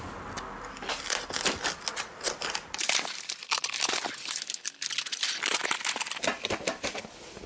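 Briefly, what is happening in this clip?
A fabric egg-crate grid being fitted onto a softbox: irregular rasping tears of hook-and-loop fastener and cloth rustling as the edges are pressed on and pulled around the corners.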